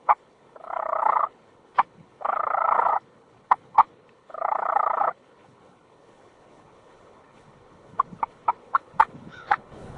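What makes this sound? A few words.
wild turkey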